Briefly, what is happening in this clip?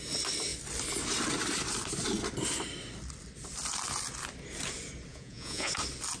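Hands working a rubber tire on the plastic wheel of an HPI WR8 Flux RC car: scattered sharp clicks and scrapes.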